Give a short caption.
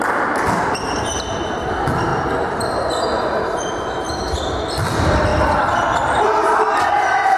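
Sneakers squeaking on a gym floor in many short high chirps during a volleyball rally, with a few dull thuds, echoing in a large sports hall.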